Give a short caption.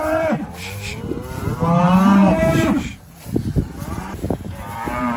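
Angus cows and calves mooing and bawling, kept apart by a pen fence.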